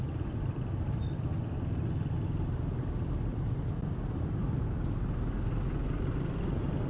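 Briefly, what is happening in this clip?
Steady road noise from riding a motor scooter through dense city traffic: a low, continuous rumble of the scooter's engine and the surrounding motorbikes, with no distinct events.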